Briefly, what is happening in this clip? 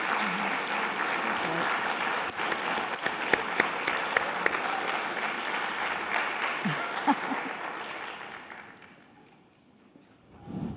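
A large audience applauding at the close of a speech.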